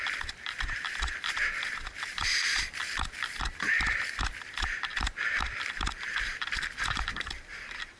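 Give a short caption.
Running footsteps.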